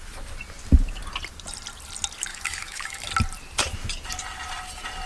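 Water splashing and trickling in a cast iron skillet, with a few dull thumps of steps or handling on the leaf litter. A steady whistling tone comes in about four and a half seconds in.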